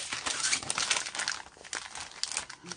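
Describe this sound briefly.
Clear plastic bag around a model kit sprue crinkling as it is handled, a dense run of quick, irregular rustles.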